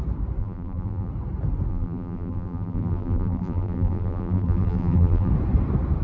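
Car driving: a steady low rumble of engine and road noise that swells a little about four and a half seconds in.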